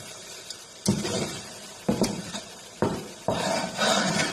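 Wooden spatula stirring seasoning into hot water in a nonstick frying pan: four light knocks against the pan, then scraping over the pan's bottom near the end.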